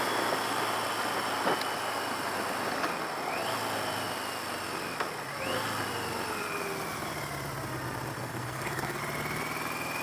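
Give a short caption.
1982 Yamaha XJ650's air-cooled inline-four engine running under way, with wind rushing over the microphone and two short louder gusts.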